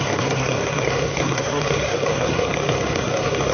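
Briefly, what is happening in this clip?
2010 Mercury Verado 250 outboard, a supercharged four-stroke inline-six, idling steadily with its cowling off.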